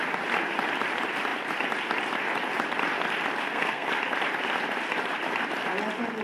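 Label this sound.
audience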